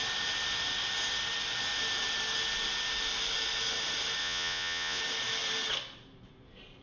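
Cordless drill running at a steady speed with a high whine, then stopping abruptly about six seconds in.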